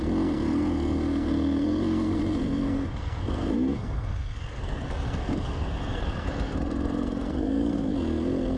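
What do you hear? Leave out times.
Enduro motorcycle engine heard close up from the bike itself, revving as the throttle opens and closes, its pitch repeatedly rising and dropping, with rattle from the bike over rough ground.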